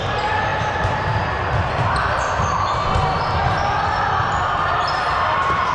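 Indoor volleyball game in a gym hall: shoes squeak on the court floor, the ball is struck a few times, and players' voices echo over a steady low hum of the hall.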